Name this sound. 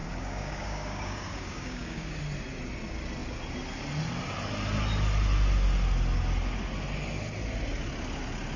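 car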